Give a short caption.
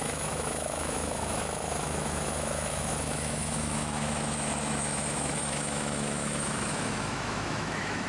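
Heavy engines running steadily.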